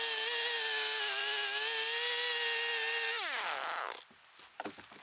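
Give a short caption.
Two-stroke gas chainsaw cutting through wooden roof boards, its engine pitch rising and falling over and over as it bites into the wood and eases off.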